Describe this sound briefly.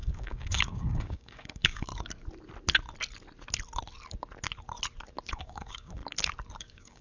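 Chewing gum close to the microphone.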